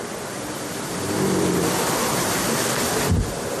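Steady rushing hiss of background noise through a pause in speech, with a faint murmur of voices and a single low thump shortly before the end.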